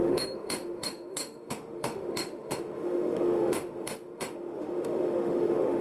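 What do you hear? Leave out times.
Hand hammer forging red-hot steel held in tongs on a chain-draped steel anvil.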